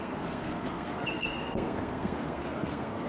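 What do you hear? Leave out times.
Marker writing on a whiteboard.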